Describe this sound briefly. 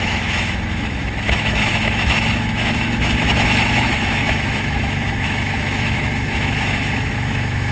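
Motorcycle engine running steadily at road speed, mixed with wind and road noise on the rider's camera.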